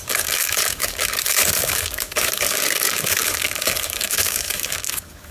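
Paper wrapping crinkling and rustling as a small packet is opened by hand, with small clicks and crackles throughout; it stops suddenly shortly before the end.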